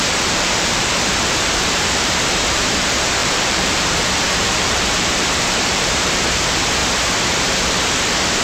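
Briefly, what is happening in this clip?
Loud, steady static hiss from the analog FPV link, recorded by the EV800D goggles' receiver.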